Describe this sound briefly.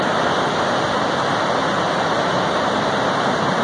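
Steady rush of ocean surf breaking along a rocky shore.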